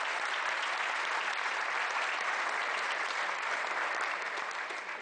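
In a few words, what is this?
applause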